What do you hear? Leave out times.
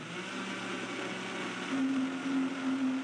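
High-powered countertop blender running continuously, blending a thick vegan sour cream until smooth while a tamper is worked down through the lid.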